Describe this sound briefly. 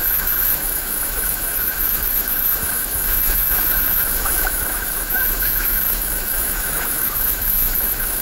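Tandem kayak being paddled over calm sea: soft paddle strokes and water washing along the hull, over a steady hiss and a faint high-pitched fluttering whine.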